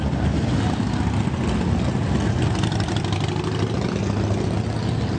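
Several large touring motorcycles riding slowly past one after another, their engines running with a loud, low, uneven beat.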